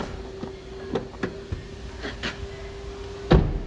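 A few light clicks from a car's interior being handled, then one loud, sharp thump about three and a half seconds in, typical of a car door shutting.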